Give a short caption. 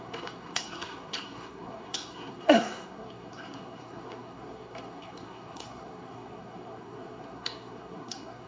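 Chewing a bite of a large Best Maid dill pickle: soft crunches and mouth clicks here and there over a faint steady hum.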